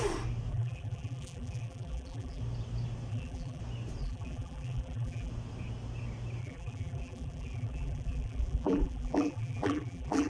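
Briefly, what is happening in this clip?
Milwaukee M18 Fuel battery chainsaw running with a steady electric whine whose pitch sags as the chain bites into the palm trunk.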